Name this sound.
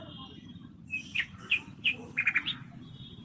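peacock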